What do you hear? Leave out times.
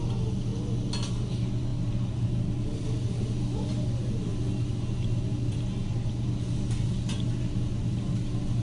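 Meat and vegetables sizzling on a steel teppanyaki griddle, with a few sharp metal clicks from the chef's spatulas, over a steady low hum.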